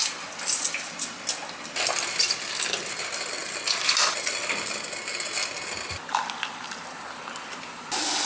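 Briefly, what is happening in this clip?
Kitchen handling sounds: utensils and dishes clinking and knocking, and tap water running over eggs in a plastic colander in a steel sink.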